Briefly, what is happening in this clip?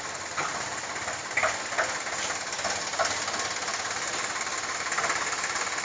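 An engine running steadily, with a few short, sharp knocks scattered through.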